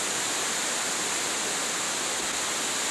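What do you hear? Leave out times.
Mill Creek in flood, the fast brown floodwater rushing down its channel in a steady, unbroken rush. It starts abruptly after a moment of silence.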